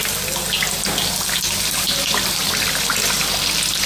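Wheat-flour and potato snacks deep-frying in hot oil in an iron kadai: a steady sizzle with scattered pops and crackles as the oil bubbles around the patties.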